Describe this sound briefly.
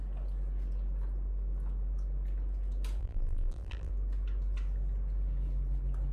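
Scattered small clicks and wet smacks of monkeys eating noodles with their hands from a steel bowl, over a steady low hum.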